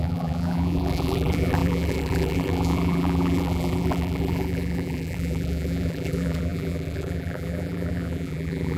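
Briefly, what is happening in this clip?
Walk-behind petrol lawn mower's small engine running steadily while cutting long grass.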